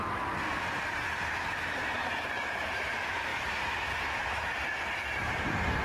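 Passenger coaches of an express train behind a Siemens Vectron electric locomotive rushing past at speed. The wheels on the rail give a steady rolling noise with a high singing tone, which drops slightly just at the start and cuts off suddenly near the end.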